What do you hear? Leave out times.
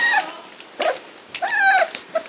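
Greater Swiss Mountain Dog puppies whining and yipping as they play.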